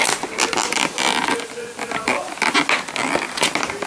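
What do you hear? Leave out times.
Fingers scratching and picking at the cardboard of a Lindt chocolate advent calendar and tearing a door open: a run of irregular small scratches, clicks and tears.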